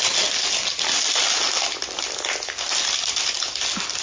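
Crinkly snack-chip bags rustling and crackling continuously as they are handled and hands reach inside.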